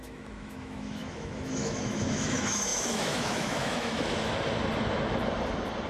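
SC Maglev L0 series train going by at high speed: a broad rushing noise that builds over about two seconds, stays loud, and fades near the end.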